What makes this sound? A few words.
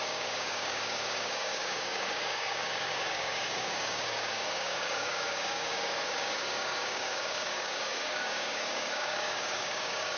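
tractor engine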